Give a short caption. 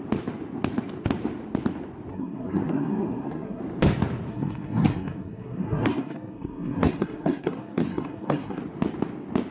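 Aerial firework shells bursting in rapid succession.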